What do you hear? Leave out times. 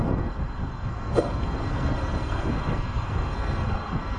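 Strong gale wind buffeting the microphone, a dense steady low rumble.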